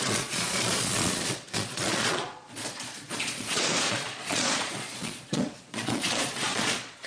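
Large cardboard shipping box being cut open along its edge and the top flap pulled up and folded back: a run of cardboard and packing-tape tearing, scraping and rustling.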